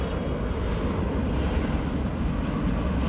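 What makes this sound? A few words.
jet airliner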